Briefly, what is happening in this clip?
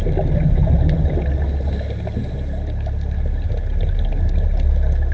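Underwater sound picked up by a diving camera.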